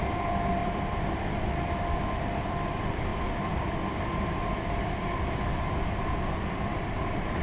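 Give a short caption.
Electric passenger train running along the line, heard from inside the carriage: a steady rumble of wheels on track with a faint whine that drifts slightly in pitch.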